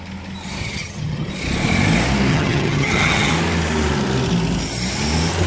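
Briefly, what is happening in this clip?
Citroën ID19 four-cylinder engine idling.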